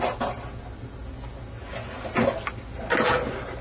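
A few short knocks and clicks from handling a mixer circuit board and its removed controls, clustered about a third of a second in and again near the end, over a low steady hum.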